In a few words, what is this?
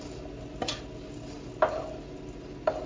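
cooking pot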